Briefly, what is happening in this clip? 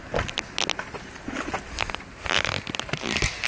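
Irregular rustling, scraping and sharp knocks.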